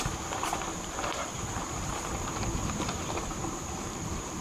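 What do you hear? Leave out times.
Mountain bike rolling fast down a dirt singletrack: low rumble of tyres and wind, with sharp clicks and rattles from the bike over bumps.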